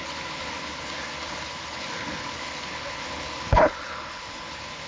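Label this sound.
hiss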